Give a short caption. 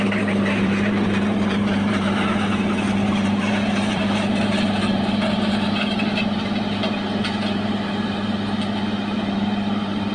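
Ballast regulator machine's engine running steadily.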